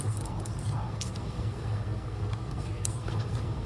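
A few faint, light clicks from hands handling paper and a sheet of foam adhesive dimensionals on a craft table, over a steady low hum.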